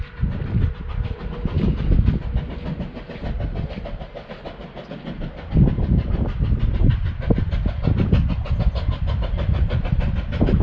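Narrow-gauge steam locomotive approaching out of sight, its exhaust chuffing in a fast, even rhythm over a low rumble; it grows louder about halfway through.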